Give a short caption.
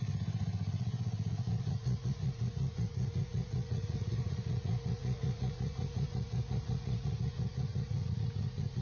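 Mazda RX-3's two-rotor Wankel rotary engine idling, a loud, steady, rapid pulsing from the exhaust.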